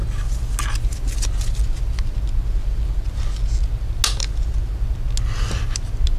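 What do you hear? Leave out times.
Plastic display bezel of a laptop being pried away from its double-sided tape with a pry tool: small clicks and scrapes.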